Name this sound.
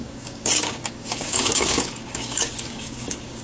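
desk rummaging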